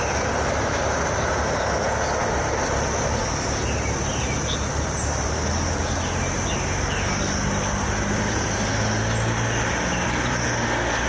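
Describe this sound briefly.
Outdoor ambience: a steady high-pitched insect trill over a low rumble of distant traffic.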